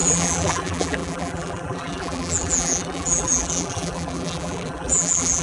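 A bird chirping in four short runs of quick, high, falling notes over steady outdoor background noise. A couple of faint knocks sound about half a second in.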